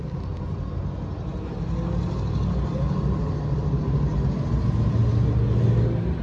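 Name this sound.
vehicle engine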